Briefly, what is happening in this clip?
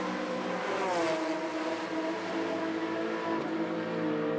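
Porsche 997 GT3 Cup race car's 3.6-litre flat-six under full throttle.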